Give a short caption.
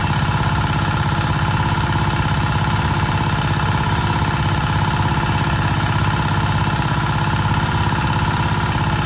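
A small engine running steadily at a constant speed, an even hum that does not change.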